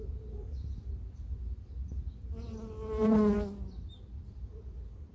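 Honeybee buzzing close past the microphone: a brief, loud wingbeat hum that swells about two and a half seconds in, peaks, and fades away within about a second and a half.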